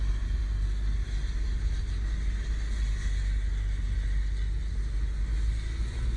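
Steady driving noise inside the cab of a 4x4 moving over snow: a strong low rumble from engine and tyres with an even hiss over it.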